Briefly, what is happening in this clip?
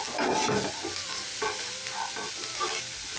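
Chopped capsicum, coriander stems and grated ginger sizzling in hot oil in a nonstick frying pan.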